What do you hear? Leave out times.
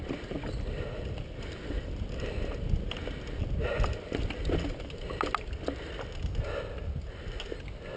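Mountain bike riding fast down a dirt singletrack, heard from the bike: a steady low rumble of wind on the microphone and tyres on dirt, with the bike rattling and a few sharp knocks over bumps.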